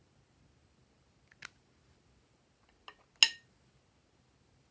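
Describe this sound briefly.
Sharp plastic clicks as a round plastic makeup container is handled and pulled open.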